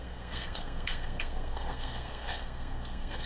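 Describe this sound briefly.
Hands working loose potting soil on newspaper: soft, scattered rustling and crackling as the soil is gathered and patted.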